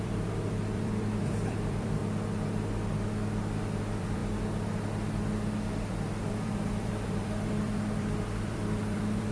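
Diesel engine of a Duomatic track tamping machine running steadily, heard from inside its cab as a continuous low drone.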